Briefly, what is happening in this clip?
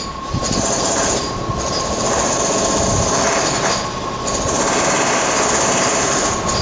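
Tobu 30000 series electric train moving slowly along the platform: a steady electric tone over rumbling running noise, with patches of high hiss.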